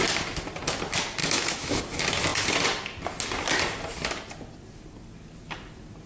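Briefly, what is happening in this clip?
Tissue paper rustling and crinkling in a cardboard shoebox, with short taps and clicks as shoes are unwrapped and handled.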